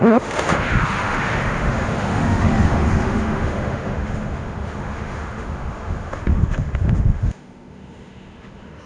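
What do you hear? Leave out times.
Road traffic passing close by.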